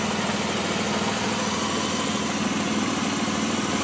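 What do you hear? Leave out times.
Small gasoline engine of a portable air compressor running steadily at a constant speed.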